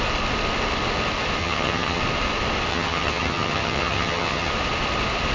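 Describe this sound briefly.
Steady background hiss with a faint thin whine, the noise floor of a webcam microphone in a quiet room.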